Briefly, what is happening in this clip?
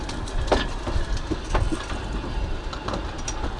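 Work train's wheels rolling over old jointed track: a steady low rumble with irregular sharp clicks and clunks as the wheels cross rail joints.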